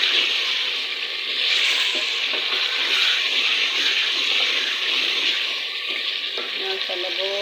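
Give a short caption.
Boiled potatoes and eggs frying in oily masala in an aluminium pot, sizzling steadily as a wooden spoon stirs them during the bhunai (frying-down) stage.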